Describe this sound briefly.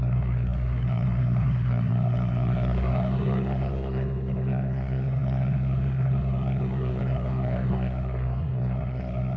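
Tractor diesel engine held at steady high revs through a tall straight exhaust stack while the tractor spins in tight circles.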